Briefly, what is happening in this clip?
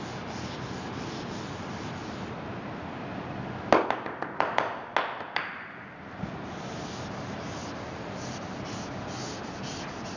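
A classroom board being erased with a duster: steady rubbing across the board.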